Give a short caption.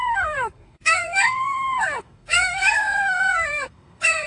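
Very young husky puppies howling.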